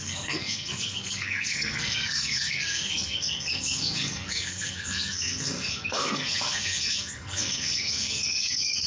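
Many caged songbirds chirping and singing at once in overlapping calls and trills, with a brief clatter about two-thirds of the way through.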